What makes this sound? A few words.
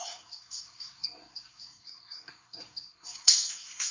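insect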